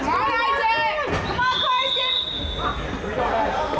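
High-pitched voices of children and spectators calling out during an indoor youth soccer game.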